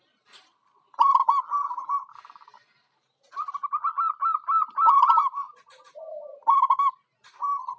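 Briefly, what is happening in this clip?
Zebra dove (perkutut) calling again and again.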